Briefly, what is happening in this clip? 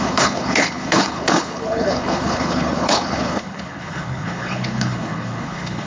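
Cordless drill boring through a cloth-covered plywood shield.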